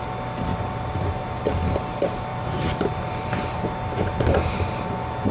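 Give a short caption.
Scattered small clicks and taps of tweezers and fingertips on a small metal shield plate and tiny screws inside an iPhone.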